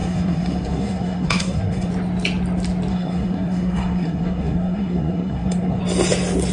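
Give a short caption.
A metal fork clinking and scraping against a ceramic plate in scattered light taps as the last spaghetti is gathered, over a steady low hum.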